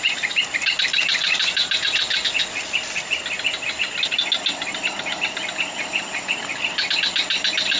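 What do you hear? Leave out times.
Insects in the grass: a steady high-pitched drone.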